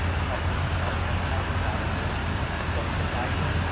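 Toyota Tundra's V8 engine idling steadily with a low, even rumble.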